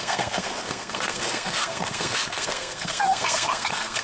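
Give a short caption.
A Staffie panting and licking close to the microphone: a run of quick breaths and wet mouth clicks.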